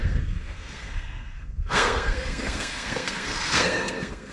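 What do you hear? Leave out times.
A climber's heavy breathing as he works up a rock chimney.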